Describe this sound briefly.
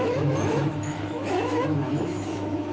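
Wood-pressed oil mill grinding niger seed, its wooden pestle turning in a steel mortar: a steady machine hum.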